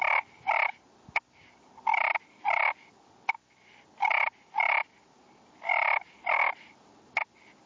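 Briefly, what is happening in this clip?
Slate-over-glass friction turkey pot call (a 2.5-inch walnut pot) worked with a cedar striker, giving turkey clucks and purrs. The sound comes as short notes in groups of two or three, with single sharp clicks between the groups.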